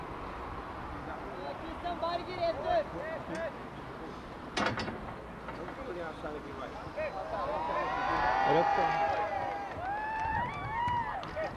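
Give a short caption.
Distant shouting voices of players across an outdoor football pitch over a steady background hum.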